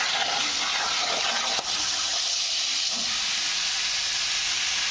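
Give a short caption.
CNC plasma cutting torch cutting letters into steel plate, giving a steady loud hiss.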